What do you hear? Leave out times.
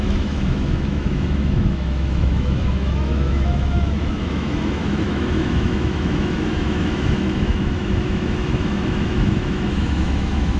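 Komatsu PW98MR-6 wheeled excavator's diesel engine running steadily under hydraulic load while the boom, stick and bucket are worked and the upper structure slews.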